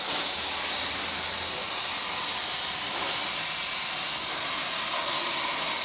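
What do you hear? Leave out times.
CNC plasma cutting torch hissing loudly as its arc cuts holes in sheet steel.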